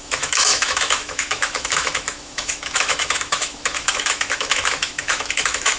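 Typing on a computer keyboard, quick runs of keystrokes with short pauses between them.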